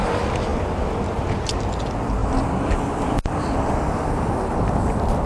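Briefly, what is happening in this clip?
2002 Corvette Z06's LS6 V8 idling steadily through its Borla cat-back exhaust.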